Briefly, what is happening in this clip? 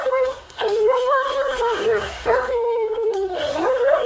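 German Shepherd dog howling and whining in a string of long, wavering calls that rise and fall in pitch, about seven in all.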